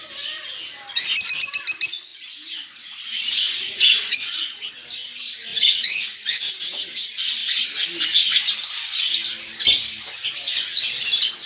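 Lovebirds chirping and squawking in quick, high-pitched runs, loudest just over half a second in.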